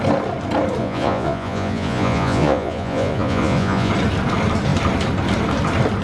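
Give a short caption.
Horizontal milling machine cutting a steel block with an arbor-mounted milling cutter.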